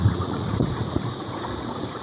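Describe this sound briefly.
Water heard through a camera held underwater: muffled sloshing and gurgling as bare feet move, over a steady high hiss.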